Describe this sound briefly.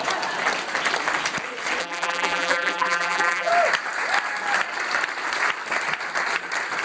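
A large crowd applauding steadily, with voices mixed in.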